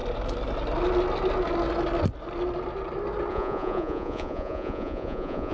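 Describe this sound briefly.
Electric motor and drivetrain of a 1/10-scale RC rock crawler whining, its pitch rising and falling with the throttle, as the truck sloshes through muddy water.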